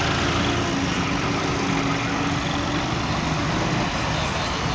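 Massey Ferguson tractor's diesel engine running steadily under load as it hauls a heavily loaded sugarcane trolley toward the microphone.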